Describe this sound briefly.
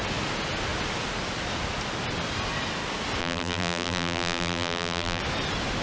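Wind buffeting the microphone over the steady wash of sea surf breaking against rocks below a cliff.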